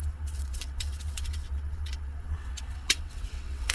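Scattered light clicks and taps of knives and wood being handled, over a steady low rumble.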